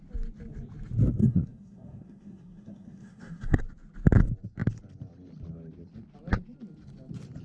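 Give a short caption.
Guinea pigs munching apple pieces close to the microphone, with irregular sharp knocks and rustles as their heads and fur bump against the camera.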